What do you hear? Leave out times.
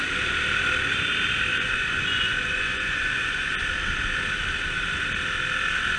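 KTM 390 motorcycle's single-cylinder engine running at low road speed, heard from the rider's seat, with wind rushing over the microphone.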